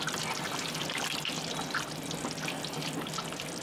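Pork stew bubbling in a cast-iron Dutch oven, with a wooden spoon stirring through it and a few soft clicks of the spoon against the pot about a second in.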